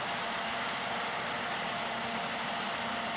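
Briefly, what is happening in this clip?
Sakpattana KM-AMT corn combine harvester running steadily while harvesting, its engine and machinery making a loud, even noise with a steady whine on top.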